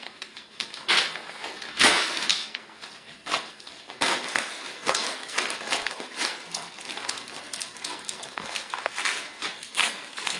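Dogs tearing and crinkling gift wrapping paper off presents: a run of irregular rips and rustles, the loudest about two seconds in.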